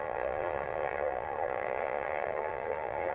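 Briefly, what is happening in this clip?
Uniden Grant XL CB radio on receive over a skip band: a steady wash of static and band noise with faint, garbled distant voices.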